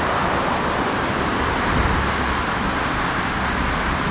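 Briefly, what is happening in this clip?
Steady wind noise, an even hiss with no distinct tone or sudden sounds.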